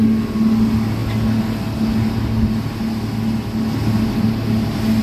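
Motorboat engine running steadily at speed: a low, even hum that pulses slightly, under a constant rush of wind and water.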